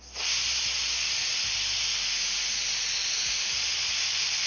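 Pressure cooker whistle: steam hisses out loudly from under the cooker's weighted vent valve, the sign that the cooker has reached full pressure. It starts suddenly about half a second in and holds steady.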